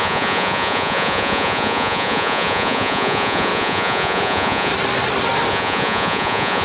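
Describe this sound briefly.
Rain-swollen river rushing through white-water rapids over boulders.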